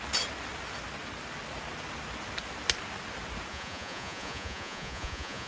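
Steady hiss of rain on wet ground around a burning wood fire, with a few sharp snaps, the loudest about two and a half seconds in.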